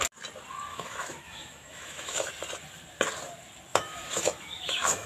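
Plastic milk powder packet crinkling briefly as it is emptied. Then a metal spatula stirs and scrapes grated coconut in an aluminium pan, with a few sharp clinks against the pan's side.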